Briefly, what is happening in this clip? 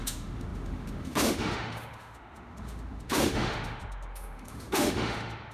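Draco AK-pattern pistol in 7.62×39 mm fired one shot at a time for slow, aimed fire.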